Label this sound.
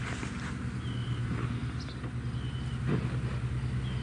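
ambience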